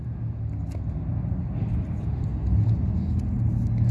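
A motor vehicle's engine rumbling low and steady, slowly getting louder.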